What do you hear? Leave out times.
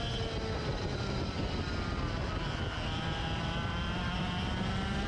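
Two-stroke racing kart engine at speed, heard onboard.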